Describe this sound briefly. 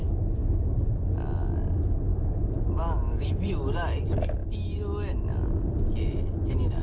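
A man talking on and off in Malay inside a moving car, over the steady low rumble of engine and road noise in the cabin.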